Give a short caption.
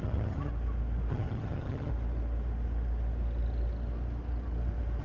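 Komatsu PC78US excavator's diesel engine running steadily while the hydraulic boom and arm reach out and down to dig.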